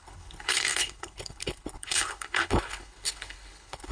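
Small metallic clinks and taps of watchmaker's tools and parts being handled and set down on the bench. The loudest is a double clink about a second in, followed by lighter clicks around two to two and a half seconds.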